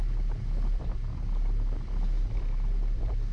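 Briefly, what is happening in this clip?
Wind buffeting the microphone over the steady low rumble of a sportfishing boat's engines and the churning water at its stern.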